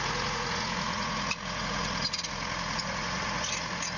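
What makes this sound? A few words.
bulldozer engine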